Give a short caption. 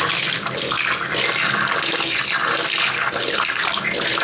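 Stream of tap water splashing unevenly into a clay pot and a plastic tub of potting soil, soaking the soil before planting, with water also spattering off a hand held in the stream.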